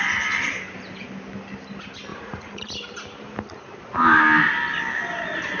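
Budgerigars chattering and warbling: a dense run of chirps at the start, a quieter spell with a few sharp clicks, then a louder burst of warbling chatter about four seconds in that keeps going.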